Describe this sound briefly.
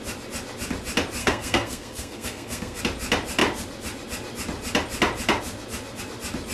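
Say Mak power hammer striking a hot 1-inch round steel bar in rapid, evenly spaced blows as one end is drawn out into a taper.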